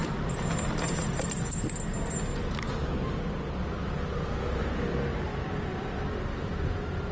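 Motorcycle running at low speed, a steady rumble, with a few light clicks and knocks in the first three seconds.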